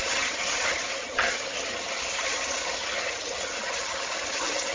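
Diced pork frying in a pot, a steady sizzle as it browns with flour dusted over it. A single sharp click about one and a half seconds in.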